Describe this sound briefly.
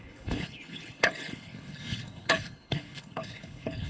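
Metal spoon stirring small whole onions in oil and spices in a bowl, clinking and knocking against the bowl in irregular sharp clicks, about eight in all, as the onion pickle is mixed.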